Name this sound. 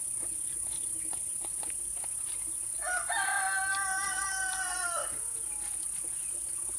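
rooster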